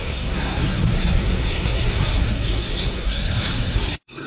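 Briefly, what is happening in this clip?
Outdoor ambience: a steady low rumble of wind on the microphone.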